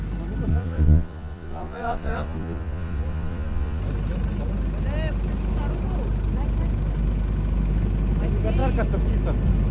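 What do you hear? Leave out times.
Steady low rumble of idling engines that grows gradually louder.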